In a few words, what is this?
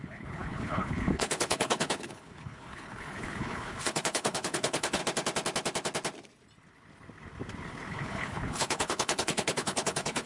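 machine gun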